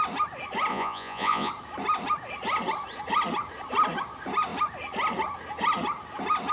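Plains zebra calling in a rapid run of high, yelping barks, about three a second, without a break.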